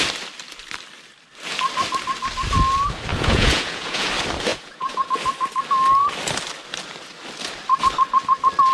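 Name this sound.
pipping call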